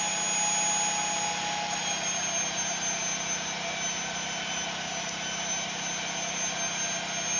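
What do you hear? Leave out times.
Steam-driven Tesla turbine with a 3-inch rotor spinning at high speed: a high whine over a steady rush of steam.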